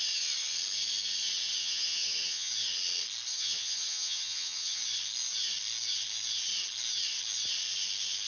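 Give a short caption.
Angle grinder with a thin cut-off wheel cutting through a Schlage B60 deadbolt latch bolt held in a vise: a steady, high grinding hiss of the wheel in the metal over the motor's low hum.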